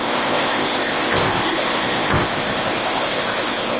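Steady whooshing ventilation noise with a low hum. Two faint knocks of a cleaver cutting through roast chicken on a chopping board come about one and two seconds in.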